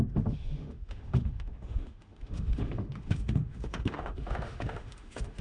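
Irregular thumps and knocks as a freshly landed trevally flaps on a boat's rubber deck mat and is handled out of a landing net.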